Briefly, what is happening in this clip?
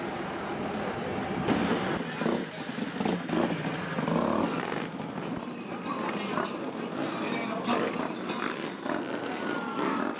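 Street traffic noise with engines and voices.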